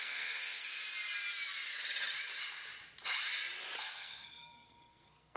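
Circular saw cutting through a timber strut, running steadily for about two and a half seconds, then winding down. It is briefly run up twice more, and each burst dies away as the blade slows.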